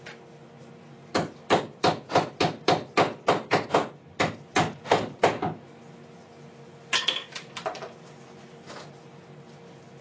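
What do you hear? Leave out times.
Hammer blows on the sheet-steel body of a VW Iltis during bodywork: a few single knocks.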